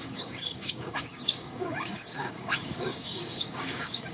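Infant long-tailed macaque crying in distress: about five shrill, very high squeals that each rise and fall, the fourth one longer and wavering.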